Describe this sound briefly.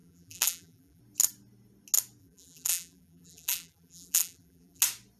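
Toyota ignition coil pack firing into an inline spark tester.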